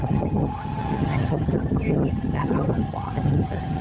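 Golf cart driving slowly along a paved path: rumbling ride noise with a steady thin whine that drops out for a couple of seconds mid-way and comes back, under low talk.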